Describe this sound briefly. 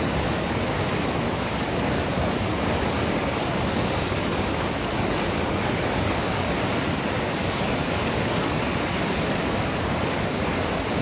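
Floodwater rushing and churning in a loud, steady rush.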